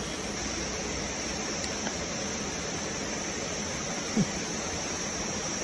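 Steady rushing outdoor background noise with a faint high steady hum. There is a tiny click about one and a half seconds in and a short falling hum-like sound a little after the middle.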